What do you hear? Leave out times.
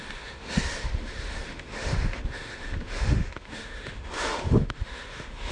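Cannondale Scalpel-Si mountain bike rolling along a dry dirt trail: tyre noise on the dirt with irregular knocks and rattles over bumps, under a steady low rumble of wind on the camera microphone.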